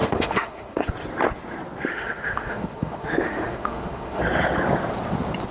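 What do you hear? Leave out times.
Tennis ball bouncing on a hard court and struck by the racket on a serve: a series of sharp, short knocks and pops spread through.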